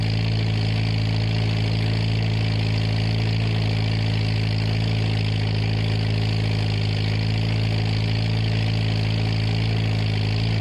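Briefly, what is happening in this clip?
Oliver 66 tractor engine running steadily, heard close to its exhaust stack with the flapper rain cap.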